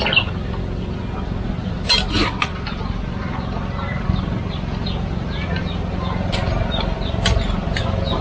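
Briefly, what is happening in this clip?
A spoon clinks and knocks against a metal cooking pot now and then as a stew is stirred, over a steady low rumble. Birds chirp in the background.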